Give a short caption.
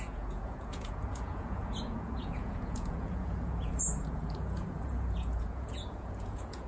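Backyard birds calling: many short, scattered high chirps and a few low, wavering calls, over a steady low rumble.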